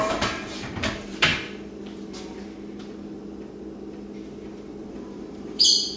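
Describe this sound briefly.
Enamelware roasting pan and lid clattering.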